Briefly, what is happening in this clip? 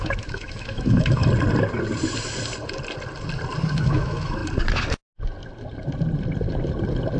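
Scuba regulator breathing underwater.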